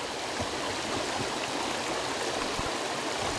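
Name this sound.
stream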